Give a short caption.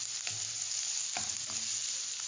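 Onions and garlic sizzling steadily in hot oil in a metal wok, stirred with a spatula that scrapes and clicks against the pan.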